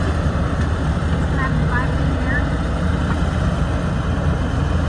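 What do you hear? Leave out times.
A vehicle engine idling steadily at low speed.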